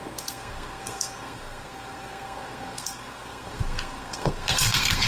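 Typing on a computer keyboard: a few faint, scattered keystrokes, then a quick, louder run of keystrokes from about three and a half seconds in.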